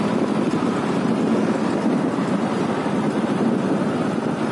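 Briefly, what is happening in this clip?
Small motorcycle engine running steadily while riding along.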